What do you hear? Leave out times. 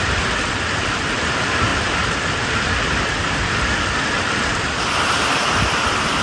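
Heavy rain pouring steadily onto a wet road and tree leaves, an even hiss.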